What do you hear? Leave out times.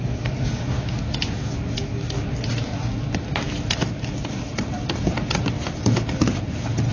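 A metal belt buckle and leather belt being handled, giving scattered light clicks and taps over a steady low hum.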